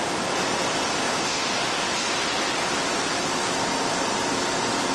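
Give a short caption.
Kyocera MSR heavy milling cutter with carbide inserts cutting into a ship engine block.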